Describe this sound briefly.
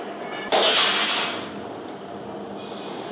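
Electric rebar cutting machine running with a steady hum.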